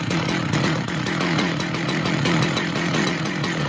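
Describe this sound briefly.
Husqvarna 372XP two-stroke chainsaw engine running.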